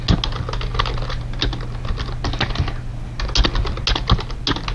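Typing on a computer keyboard: a run of faint, irregular keystrokes with a few louder key presses scattered through.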